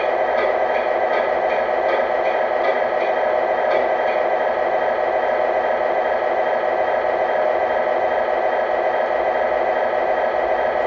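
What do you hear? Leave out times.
Simulated heavy diesel truck engine idling steadily from a 1/14 Volvo FH16 RC truck's sound unit.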